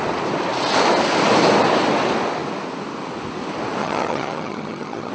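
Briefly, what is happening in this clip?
Ocean surf.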